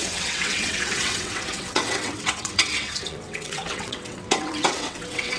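Chicken-boiling broth poured from a vessel into a pot of spiced chicken: a steady rush of liquid for about two seconds, followed by a ladle stirring and clicking against the metal pot.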